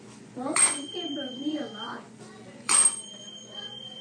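Tuning fork struck twice, about two seconds apart. Each strike is a sharp click followed by a high, clear ringing tone that hangs on for a second or two.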